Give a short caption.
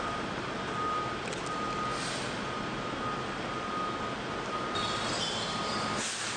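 Garbage trucks running and dumping their loads, the engine and hydraulic noise steady, with a backup alarm beeping at an even pace throughout.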